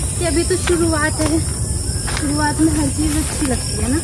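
People talking quietly and indistinctly, over a steady high-pitched hiss of insects in the grass and low rumble.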